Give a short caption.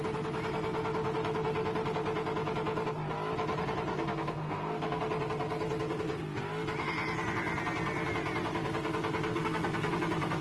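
Car doing a burnout: the engine is revved up and down several times.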